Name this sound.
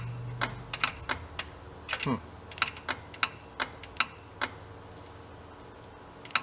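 relay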